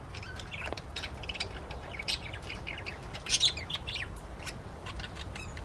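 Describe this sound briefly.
Small birds chirping, many short high chirps scattered irregularly throughout, over a faint steady outdoor background.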